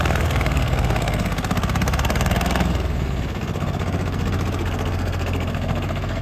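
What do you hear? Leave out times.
Escorts Steeltrac mini tractor's diesel engine chugging as it pulls a trolley loaded with cement bags.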